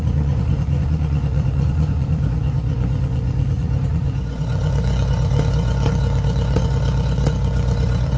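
Yamaha F50TLRB 50 hp four-cylinder carbureted four-stroke outboard idling from a stone-cold start, with an audible stumble in its running. With plugs and ignition already ruled out, the owner traces the stumble to fuel delivery in the carburetors.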